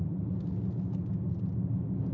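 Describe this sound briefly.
Steady low rumble of a car in motion, engine and tyre noise heard from inside the cabin.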